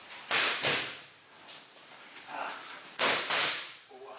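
Boxing gloves smacking into focus mitts in two quick one-two combinations, each a pair of sharp smacks about a third of a second apart, the second combination about three seconds in.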